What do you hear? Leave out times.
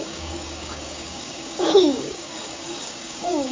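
Tap water running steadily into a bathroom sink, with a young girl's high-pitched laughs and squeals breaking in several times over it.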